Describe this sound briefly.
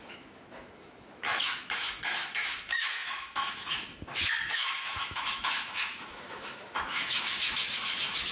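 Gloved hands rubbing across the frosted freezing plate of an LCD freeze separator machine: a run of quick scratchy strokes.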